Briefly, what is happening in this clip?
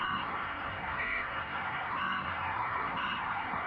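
Radio-controlled model tractor and excavator working.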